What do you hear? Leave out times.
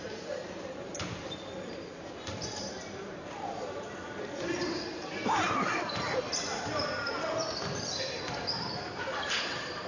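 Basketball in play on a hardwood court in a large, echoing sports hall: the ball bouncing and hitting the floor, under indistinct players' and spectators' voices.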